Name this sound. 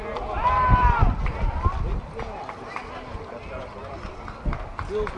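baseball impact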